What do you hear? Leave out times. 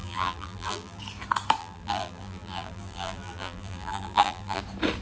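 Close-miked eating of a translucent green fish-shaped treat: crisp bites and wet chewing clicks in quick succession, with a few louder crunches. A faint steady low hum underneath.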